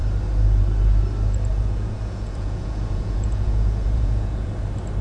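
Steady low rumble and hum of background noise with no clear event.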